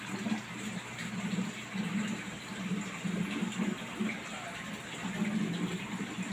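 Aquarium water running and bubbling steadily, with an uneven low burble pulsing about once a second.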